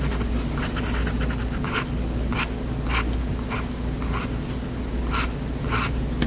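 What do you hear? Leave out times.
Extra-fine nib of a Faber-Castell Hexo fountain pen scratching across paper in many short strokes.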